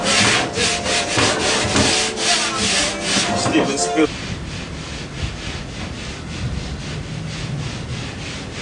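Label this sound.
plasterboard sawing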